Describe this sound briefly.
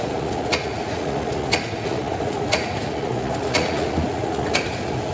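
Razorback Model C bacon slicer running.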